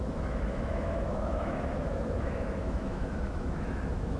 dale, Piramida, Slovenia - distant crowd of spectators
far away football match, crows and a variety of forest's small voices, young spring
6 March, 17:37